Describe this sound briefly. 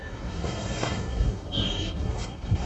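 Bird calling outdoors.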